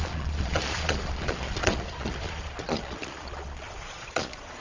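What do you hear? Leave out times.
Wind buffeting the microphone as a steady low rumble.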